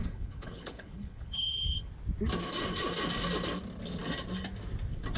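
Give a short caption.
A diesel jeep with an empty tank being push-started, its engine turning over as it rolls.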